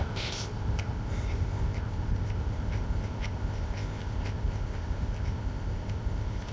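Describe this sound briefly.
A person chewing a pizza slider with the mouth closed: irregular soft clicks and smacks over a steady low hum.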